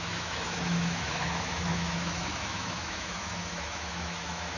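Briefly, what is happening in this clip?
Hornby APT model train running on its track: a steady electric-motor hum with wheel rumble, growing louder several times as the train passes close by.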